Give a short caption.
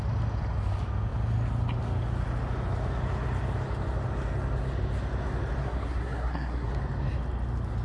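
Steady low hum of motor vehicle engines running, over a haze of road noise.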